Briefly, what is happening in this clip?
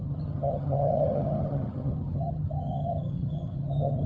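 Spotted doves cooing over and over, in short phrases of two or three coos with only brief pauses between them, over a steady low rumble.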